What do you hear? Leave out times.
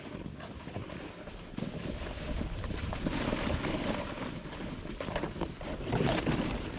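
Skiing downhill.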